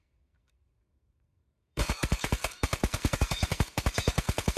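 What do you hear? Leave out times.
Suppressed Micro Draco AK in 7.62x39 with a Franklin Armory binary trigger.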